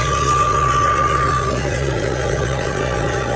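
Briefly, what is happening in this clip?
Diesel tractor engine running steadily at a constant speed, driving a PTO water pump.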